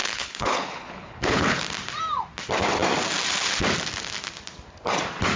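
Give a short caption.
A consumer multi-shot aerial firework cake firing its finale.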